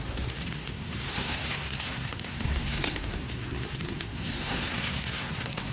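Continuous crackling and sizzling with many scattered sharp pops and clicks, the sound of a small object being heated until its surface bubbles.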